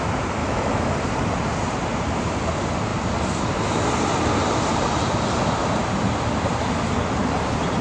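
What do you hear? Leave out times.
Steady city road traffic.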